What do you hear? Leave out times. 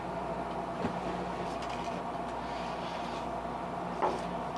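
Small plastic paint bottles being picked up and set down on a tabletop: a handful of short, sharp knocks and clicks.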